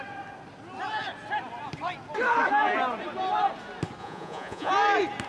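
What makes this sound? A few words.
shouting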